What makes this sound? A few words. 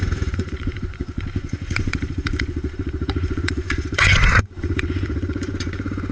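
ATV engine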